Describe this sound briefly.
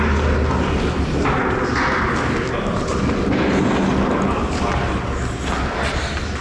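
Large hangar room tone: a low steady hum with faint voices, and scattered knocks and thuds.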